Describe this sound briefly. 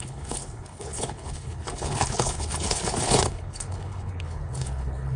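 Tangled costume jewellery, metal chains and beads, clinking and rattling as fingers pick a necklace loose from the heap.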